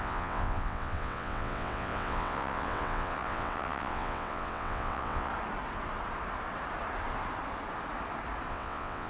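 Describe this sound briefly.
Steady road traffic noise.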